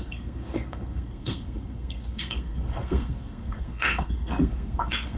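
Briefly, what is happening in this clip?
Snow crab being eaten: quiet, irregular sharp clicks and cracks of the shell being broken and picked apart, with soft chewing between them.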